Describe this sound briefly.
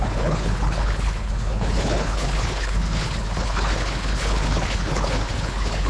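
Boat's engine running steadily under way, a low hum under water rushing along the hull, with wind buffeting the microphone.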